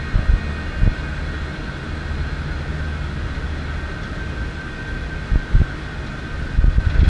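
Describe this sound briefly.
Star Flyer swing tower ride running at speed: its drive gives a steady high whine over a low rumble.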